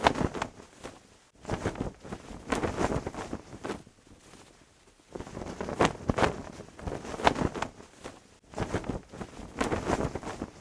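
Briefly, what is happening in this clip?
Wind gusting and a cloth flag flapping.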